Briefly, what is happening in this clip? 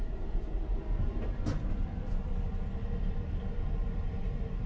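Steady running noise of a moving electric commuter train heard inside its toilet cubicle.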